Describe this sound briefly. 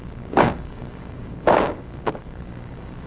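Three short, sharp rustles of paper sheets being handled.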